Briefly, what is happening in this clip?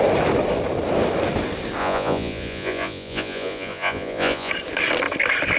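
Snowboard sliding and scraping over packed snow.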